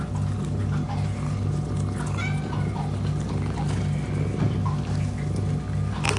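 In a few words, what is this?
cat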